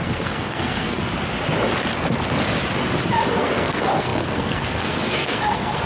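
Steady rushing noise of wind on the microphone, with a single faint knock a little after two seconds in.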